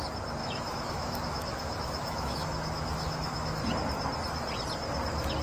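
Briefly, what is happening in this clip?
Steady backyard ambience: a continuous high insect trill, cricket-like, over a low background rumble, with scattered short bird chirps throughout.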